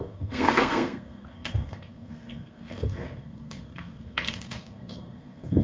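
A plastic rotisserie-chicken bag rustles briefly near the start. After that come faint, soft tearing and handling sounds as hands pull apart a whole rotisserie chicken in a bowl, with a couple of short, louder rustles near the end.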